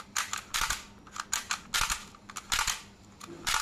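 Mechanism of an ARMA Glock 18 shell-ejecting toy blaster, made of ABS, nylon and metal, being worked by hand. It gives a series of sharp plastic-and-metal clicks, several in quick pairs, about one every half second to second.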